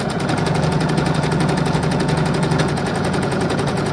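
Small domestic sewing machine running steadily at speed, its needle stitching at about ten strokes a second during free-motion thread painting with heavy 30- and 12-weight thread.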